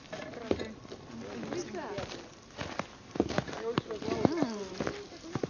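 Food sizzling in a pan on a wood-fired brick rocket stove, with scattered sharp clicks of a utensil against the pan.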